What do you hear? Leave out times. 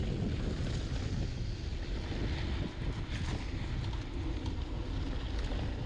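Wind rushing over the microphone of a mountain bike at speed, with the tyres rolling over loose, dusty dirt and scattered clicks and knocks from the bike over bumps.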